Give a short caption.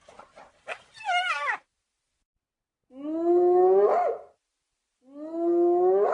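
Spotted hyena whooping.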